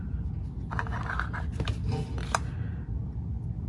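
An acrylic stamp block being handled and pressed onto an ink pad to ink a silicone stamp: soft clicks and light rustling, with one sharper click about two and a half seconds in.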